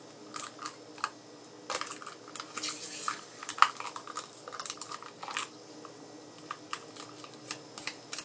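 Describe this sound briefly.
Spoon scraping the last of the sour cream out of its container: irregular short scratches and light clicks.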